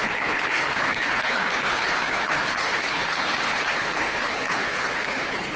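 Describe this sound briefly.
Audience applauding steadily.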